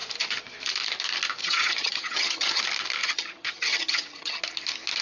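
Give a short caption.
Foil-lined LEGO minifigure bag crinkling as it is handled and shaken out, with small plastic LEGO pieces clicking and clattering into a plastic tray in a quick run of taps.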